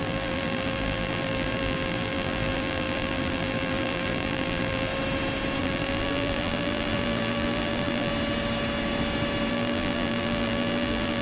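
Cessna 172 in flight, heard faintly through the cockpit intercom audio feed: a steady hum with a few held tones over a soft hiss, a couple of the tones shifting slightly in pitch about six and a half seconds in.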